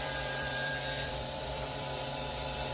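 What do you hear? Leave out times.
Syil X7 CNC mill's spindle running, with an end mill cutting a round metal workpiece: a steady machine whine made of several held tones over a low hum.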